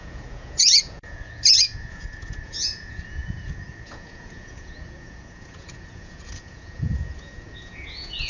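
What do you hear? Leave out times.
Female papa-capim (yellow-bellied seedeater) calling: sharp, high single chip notes scattered through, and four quick runs of short falling notes.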